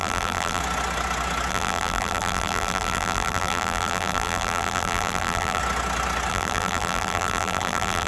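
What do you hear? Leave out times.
2005 Detroit Diesel Series 60 12.7-litre inline-six turbo diesel idling steadily, with a steady high whine over the engine note.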